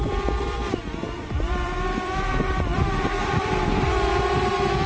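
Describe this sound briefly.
DJI Spark quadcopter's small brushless motors and propellers whining as it hovers just after a test takeoff, one of them a newly replaced motor.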